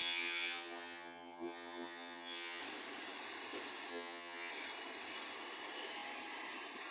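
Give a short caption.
Container freight train rolling past.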